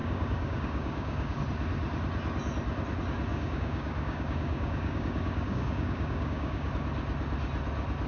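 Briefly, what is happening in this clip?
Steady low rumble of an engine or machinery running, even and unbroken, with a couple of light clicks.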